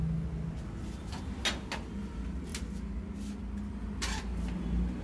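Metal door latch and slide bolt being worked open by hand, giving several sharp clicks and clacks in the middle of the clip. A steady low engine rumble runs underneath.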